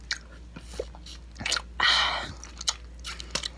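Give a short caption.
Close-miked mouth sounds of eating a juicy pickle: crunchy bites, wet chewing and slurping, with many sharp mouth clicks.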